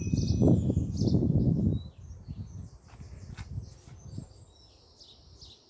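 A bell's last ring fades out at the start over a loud low rumble of wind on the microphone. The rumble drops away after about two seconds, leaving birds chirping and singing.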